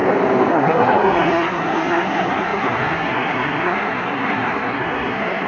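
Jet aircraft engine noise: a steady rushing roar that swells to a peak about half a second in and then holds.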